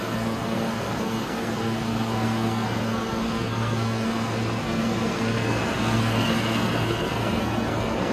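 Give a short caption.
J-line subway train moving through the station: wheel and rail noise over a steady low hum.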